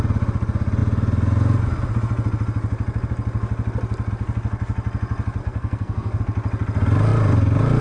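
Bajaj Pulsar's single-cylinder engine running at low revs while the motorcycle rolls slowly, with a steady, even exhaust pulse. It gets louder near the end.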